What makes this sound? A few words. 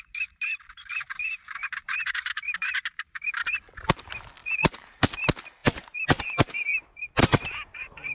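shotgun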